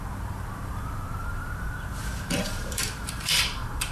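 Metal hip flask being handled, a few short metallic clicks and scrapes in the second half, the sharpest about three and a half seconds in, against a near-silent room.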